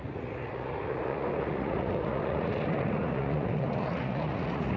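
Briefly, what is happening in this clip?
Jet noise from a JASDF F-15J Eagle's two turbofan engines during a maneuvering display pass.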